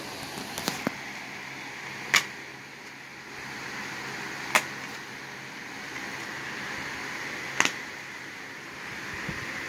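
Plastic DVD case being handled and opened, giving several sharp clicks and snaps a few seconds apart over a steady hiss.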